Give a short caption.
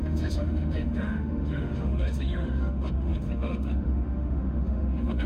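Steady low rumble of a moving car's engine and road noise, heard from inside the cabin, with a man's voice coming in short snatches.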